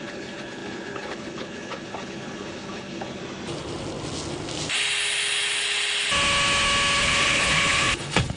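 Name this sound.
drill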